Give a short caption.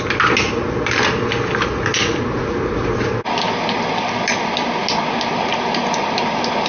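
Green-lipped mussel shells clattering against each other and the pot as they are added to a large pot of seafood-boil broth and pushed in with a plastic slotted spoon.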